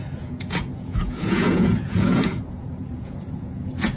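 Handwork on a pine strainer stick: a speed square set against the wood with a few light clicks, then two short scraping rubs as the pen marks the wood and the square slides on the paper-covered bench.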